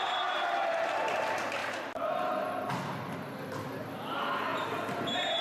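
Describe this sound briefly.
Volleyball play in a large gym: sharp slaps of the ball off players' hands and the hardwood floor, several times over, amid players' shouts and calls.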